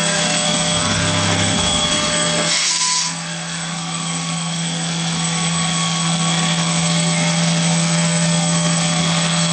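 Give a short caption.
CNC mill spindle running at steady speed with a high whine, a low hum and the hiss of coolant mist, while a 3 mm end mill bores holes in aluminium plate.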